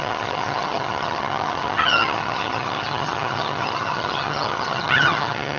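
Two loud bird calls, about two seconds in and again about five seconds in, over a steady outdoor hiss with faint high chirping. The outdoor sound cuts off abruptly near the end to a quieter background.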